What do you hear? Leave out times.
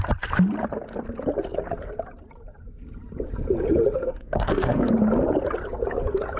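Water rushing and gurgling past a camera held underwater beside a sailboat's hull moving under sail, heard as a muffled low wash.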